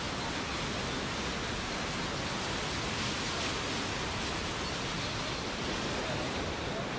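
Steady rushing of water from a Citywave artificial standing wave, the pumped flow pouring over the wave ramp and breaking in white water without pause, heard close from the poolside.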